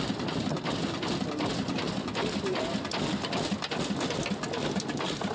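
Diesel engine of a 1940 Ruston & Hornsby narrow gauge locomotive running with a dense, irregular mechanical clatter.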